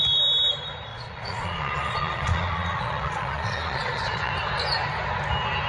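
Volleyball referee's whistle, one short high blast about half a second long just after the start, the usual signal to serve. Then the steady noise of a big hall full of voices, with one sharp hit of a volleyball about two and a half seconds in.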